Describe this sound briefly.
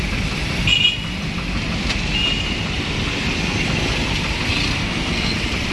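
Steady low rumble of a vehicle's engine and road noise heard from inside its cab.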